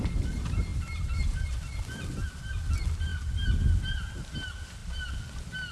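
Birds calling outdoors: many short, high chirps repeating throughout, over a steady low rumble.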